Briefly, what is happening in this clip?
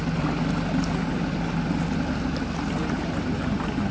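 Several people wading barefoot through ankle-deep floodwater, feet sloshing and splashing, over the steady low hum of a motor vehicle's engine running.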